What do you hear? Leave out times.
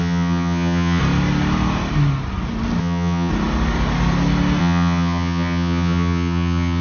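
1975 Pontiac Trans Am's V8 engine heard from inside the cabin under hard driving, its pitch repeatedly climbing under acceleration and falling away through shifts and lifts off the throttle.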